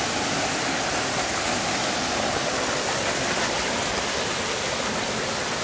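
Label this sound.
stream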